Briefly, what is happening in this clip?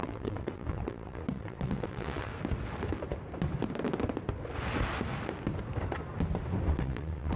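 Fireworks display going off.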